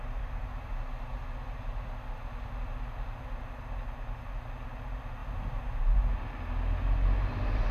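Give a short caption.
Car driving on a road.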